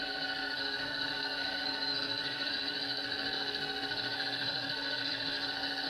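Electric motor on an RF-31 mill/drill running at a constant speed, a steady hum with a whine over it, while the table travels along its X axis.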